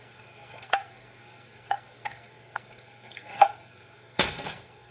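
Kitchen handling sounds of a small saucepan and a ceramic mug after pouring milk: several sharp light clinks, the loudest about three and a half seconds in, then a short scraping clatter as the pan is set down near the end.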